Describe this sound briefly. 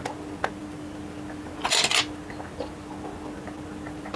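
Pliers snipping red single-core electrical cable.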